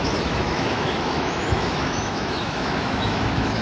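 Boeing 737 jet on final approach with its landing gear down, heard at a distance as a steady low rumble. A few faint high chirps sit above it.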